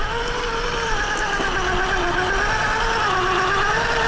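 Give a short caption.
Whine of an RC crawler truck's sensored brushless electric motor, rising and falling in pitch with the throttle as the truck crawls through grass and mud.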